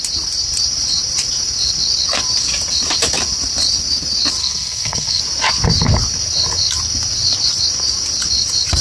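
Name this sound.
insects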